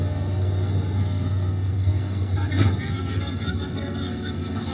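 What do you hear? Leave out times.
V8 American Saloon stock car's engine running steadily at low revs on a slow lap, with voices talking over it and a few brief sharp sounds standing out.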